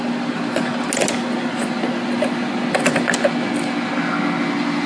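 A few sharp clicks and taps over a steady low hum: one loud cluster about a second in, and a few more around three seconds in.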